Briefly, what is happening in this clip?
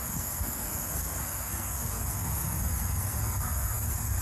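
Backyard outdoor ambience: a steady high hiss over a low rumble, with no distinct call or event standing out.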